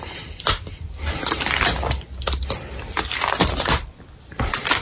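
Plastic pocket pages of a trading-card binder being turned, with a soft rustling and crinkling and a few sharp clicks, the loudest about a second in and about four seconds in.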